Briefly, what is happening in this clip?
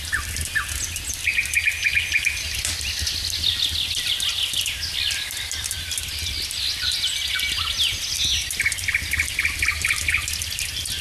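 Wood campfire crackling.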